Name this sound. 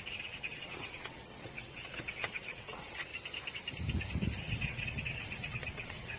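insects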